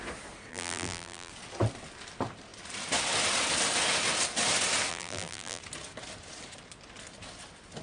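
Rustling and handling while a baby car seat is searched for a hidden gift. There are a few light knocks in the first two seconds and a steadier rustle of about two seconds around the middle.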